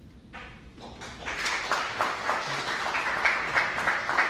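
A small audience applauding: clapping starts about a second in and builds to steady applause.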